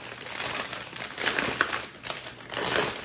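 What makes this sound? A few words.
wrapping paper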